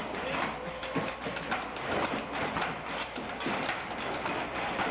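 A roomful of people beating out a rhythm together on tables with cups and cutlery: a dense, steady clatter of knocks and clinks repeating in time.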